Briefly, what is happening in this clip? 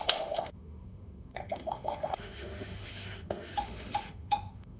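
A plastic wand stirring liquid in a plastic toy cauldron, clicking and tapping against its sides in quick runs.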